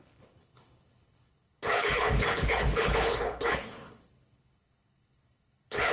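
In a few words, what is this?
motorcycle engine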